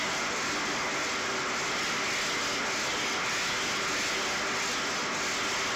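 Gas blowtorch burning with a loud, steady rushing hiss of flame.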